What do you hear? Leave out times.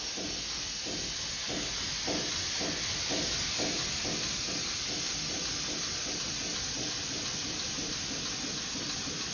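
1923 R. Wolf stationary steam engine starting up: a loud hiss over strokes that quicken as it gathers speed.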